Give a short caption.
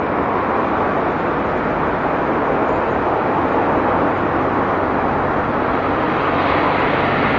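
Castle Class steam locomotive 5043 and its train approaching from far off: a steady rumble that grows slightly louder.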